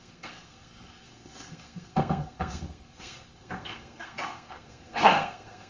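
Kitchen cupboard doors and their contents knocking as cabinets are searched: a few scattered thuds and bumps, the loudest a sharp bang about five seconds in.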